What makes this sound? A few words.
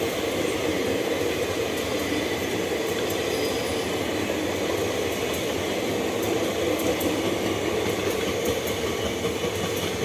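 passenger train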